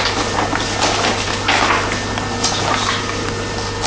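Stiff photo-album pages turned by hand: paper rustling and flapping in several short bursts, the loudest right at the start.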